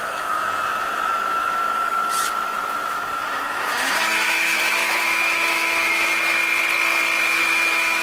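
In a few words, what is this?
RC boat motor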